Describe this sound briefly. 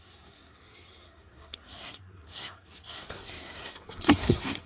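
A kitten's claws scratching and scrabbling on a cardboard box as it climbs over the side: irregular scrapes and rustles.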